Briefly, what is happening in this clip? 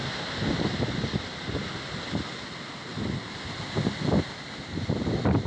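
Steady rushing of a waterfall and mountain stream, with several low gusts of wind buffeting the microphone.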